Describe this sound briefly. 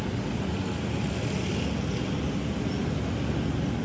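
Steady low rumble of a running engine, unbroken throughout.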